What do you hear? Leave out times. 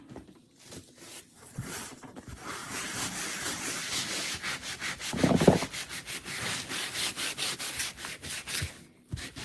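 A damp wipe rubbed quickly back and forth over a plastic silkscreen transfer, scrubbing dried chalk paste off the mesh. There are two long spells of steady rubbing.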